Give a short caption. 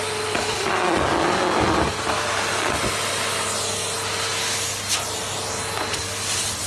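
Numatic Henry cylinder vacuum cleaner running steadily with a constant motor whine and a rush of airflow as its metal wand nozzle is worked over carpet. There are brief louder surges of suction noise.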